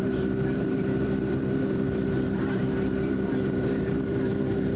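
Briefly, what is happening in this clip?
Airliner jet engines and airflow heard from inside the cabin during the climb after take-off: a steady, loud drone with several held tones over an even rush.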